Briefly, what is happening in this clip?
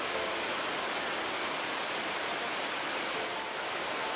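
Mallnitzbach mountain stream cascading down waterfalls and over boulders: a steady, loud rush of white water, dipping slightly in level a few times.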